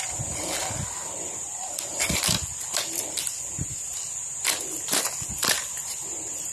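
A freshly caught hampala flapping and knocking against a dry wooden log and the hard plastic lure in its mouth, heard as a string of sharp, irregular knocks and slaps, the loudest about two and a half seconds in.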